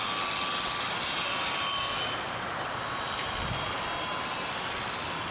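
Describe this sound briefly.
Flatout Cap580 radio-controlled model plane in flight, its motor and propeller droning and whining, the pitch and loudness rising and falling as it throttles and passes.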